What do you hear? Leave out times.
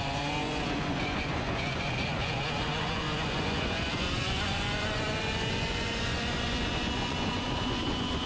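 Onboard sound of a ROK GP 125cc two-stroke TaG kart engine racing hard. Its pitch climbs along the straights and drops away as it slows for corners, over and over.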